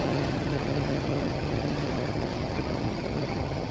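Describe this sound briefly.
Motorcycle engine running at cruising speed on a highway, with wind rushing past the microphone.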